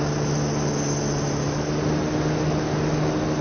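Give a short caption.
Electric motor and propeller of a Beast 60E radio-controlled aerobatic plane in flight, heard from on board.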